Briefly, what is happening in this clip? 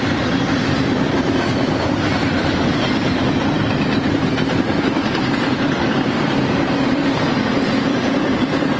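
BNSF GE diesel locomotive sounding its horn in several blasts.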